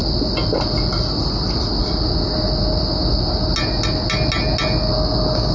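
Crickets trilling steadily in a high, even band, with a few faint clicks about two-thirds of the way through.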